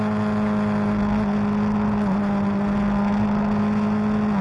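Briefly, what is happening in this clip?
Suzuki GSX-R1000's inline-four engine running steadily at high revs under a rider's throttle. Its pitch rises and falls gently through the corners, with a few sudden small steps up and down.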